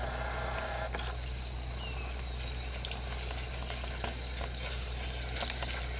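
Light pattering and clicking of three dogs' paws on asphalt with faint jingling of tags and leash clips, becoming busier about halfway through, over a steady low hum.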